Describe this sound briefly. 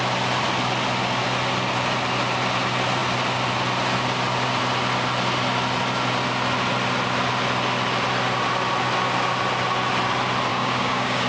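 Cessna U206G's six-cylinder piston engine and propeller running steadily in flight, a constant drone heard inside the cabin.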